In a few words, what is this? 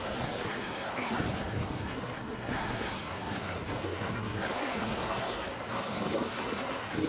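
wind and waves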